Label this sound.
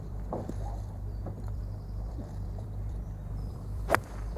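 golf shot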